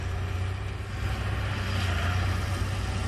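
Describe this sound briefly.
Komatsu crawler bulldozer's diesel engine running steadily with a deep rumble.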